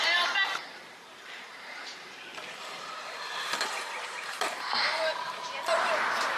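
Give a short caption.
Stunt scooter wheels rolling on a concrete skate park, with sharp clacks of the scooter hitting and landing on the concrete several times, and voices in the background.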